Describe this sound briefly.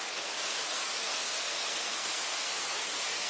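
Small waterfall plunging into a rock pool: a steady, unbroken rush of falling water, bright and hissy with little low rumble.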